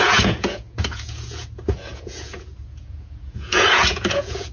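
Paper trimmer's sliding blade cutting through card stock: two short rasping strokes, one at the start and another about four seconds in.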